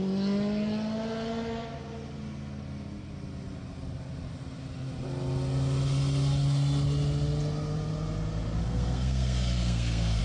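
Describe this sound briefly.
Motorcycles passing one after another through a tight bend, their engines revving and rising and falling in pitch as they pass.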